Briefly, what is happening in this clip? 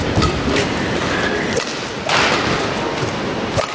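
Badminton rackets striking a shuttlecock in a rally.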